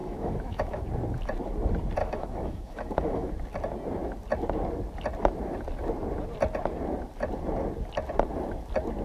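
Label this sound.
footsteps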